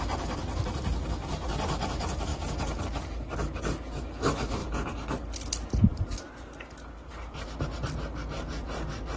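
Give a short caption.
Wooden pencil scratching on paper in many short sketching and hatching strokes.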